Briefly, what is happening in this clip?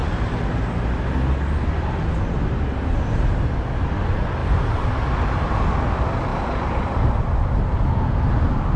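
A car being driven on a road.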